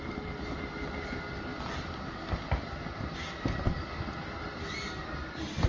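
Tamiya Knight Hauler 1/14 RC tractor truck running, heard close up from a camera mounted on the model: the steady whine of its electric motor and gears over wheel noise, with frequent knocks and rattles from the chassis and trailer. The noise drops away suddenly near the end.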